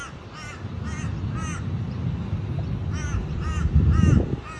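A bird giving short, harsh calls, about two a second, in two runs with a pause between them. Wind rumbles on the microphone, loudest about four seconds in.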